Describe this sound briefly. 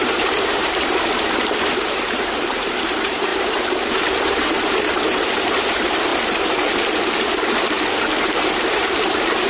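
Small brook running steadily and splashing in a little cascade over stones.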